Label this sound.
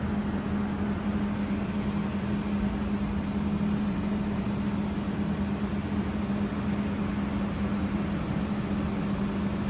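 dump truck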